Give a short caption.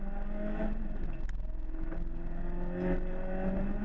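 BMW 318iS rally car's four-cylinder engine revving hard under full acceleration, heard from inside the cabin. Its pitch climbs repeatedly through the gears, with a short dip at each gear change.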